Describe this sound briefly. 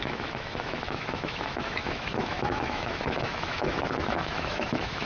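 Rain falling, with many separate drops striking close by over a steady wash.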